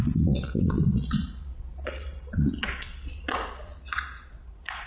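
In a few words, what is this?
footsteps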